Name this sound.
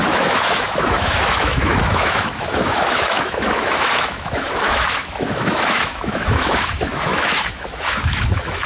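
river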